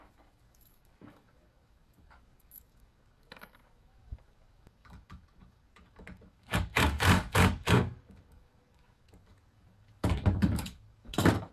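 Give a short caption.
Metal hand tools clicking and clinking while working a stuck thigh-brace screw on a kayak.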